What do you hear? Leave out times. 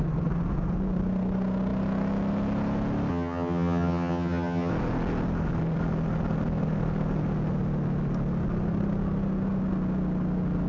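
Ford Mustang GT's V8 through a Borla aftermarket exhaust, heard from inside the cabin while driving.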